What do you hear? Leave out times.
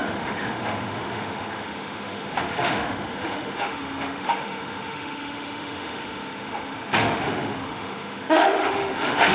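Hydraulic excavator with a demolition grapple working a demolished building's rubble: its diesel engine runs steadily under repeated crashes of falling debris and high squeals of metal being dragged and torn.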